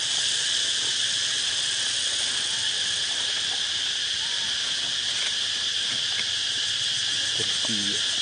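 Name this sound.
insects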